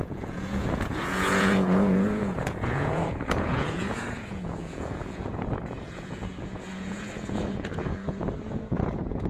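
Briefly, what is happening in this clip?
Peugeot S2000 rally car racing past on a dirt track.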